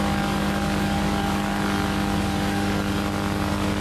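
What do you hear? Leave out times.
Steady electrical hum with an even hiss and no other sound: the background noise of an old film's soundtrack transfer.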